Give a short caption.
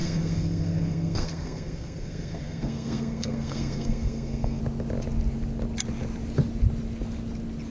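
Wind on the microphone and water moving around a fishing kayak.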